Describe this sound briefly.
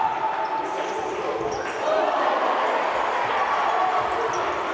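Live futsal play on a wooden indoor court: the ball being kicked and players' footwork, with shouting voices from players and spectators, reverberating in a large sports hall.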